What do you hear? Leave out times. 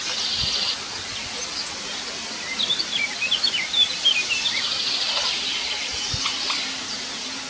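Small birds chirping against a steady outdoor hiss.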